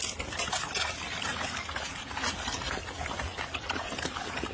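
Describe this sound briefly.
Pigs eating raw eggs, shells and all: irregular crunching and cracking of eggshells with wet, smacking chewing.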